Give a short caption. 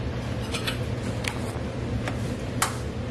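Stainless steel canning funnel and glass canning jar clinking as the funnel is set into the hot half-pint jar: about seven light, sharp ticks.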